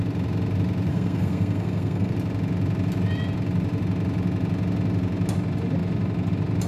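A steady machine hum runs throughout, with a few short, light clinks of a utensil against a steel cooking pan.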